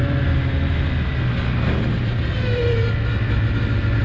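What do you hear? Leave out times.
Snowmobile engine running at trail-riding speed, its pitch wavering up and down gently as the throttle shifts.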